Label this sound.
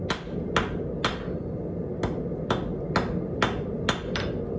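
hammer and anvil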